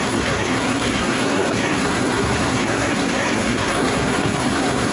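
Steady rushing background noise with one faint knock about four seconds in.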